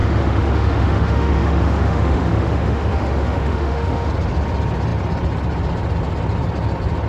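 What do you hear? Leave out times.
Caterpillar C15 inline-six diesel in a Peterbilt 379 idling steadily when warm.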